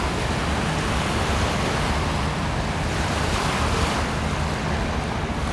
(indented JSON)
{
  "title": "North Thames side atmosphere mid tide waves, Thames Exchange, Queen St Pl, London, UK - North Thames side atmosphere mid tide waves",
  "date": "2022-05-17 11:45:00",
  "description": "This section of the Thames footpath passes under bridges and follows narrow lanes. The air conditioning in the adjacent buildings gives a unchanging airy drone - essentially a constant sonic fog - which envelopes all other sounds. When the tide is down waves on the beach are heard, as are more distant traffic, sirens or planes. Right behind me is one air conditioning outlet. Others are either side. The view is potentially interesting, but it is not a place to linger.",
  "latitude": "51.51",
  "longitude": "-0.09",
  "altitude": "17",
  "timezone": "Europe/London"
}